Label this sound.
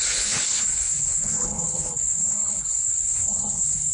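dog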